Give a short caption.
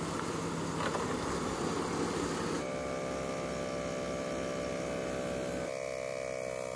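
Jeep Grand Cherokee driving on a trail: engine and road noise with a steady low hum.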